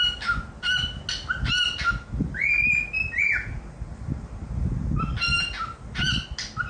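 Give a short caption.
Lutino cockatiel singing.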